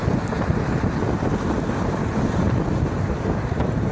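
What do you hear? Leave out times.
Wind rushing over the microphone of a handlebar-mounted camera on a moving bicycle: a steady noise heaviest in the low end, with a few faint ticks.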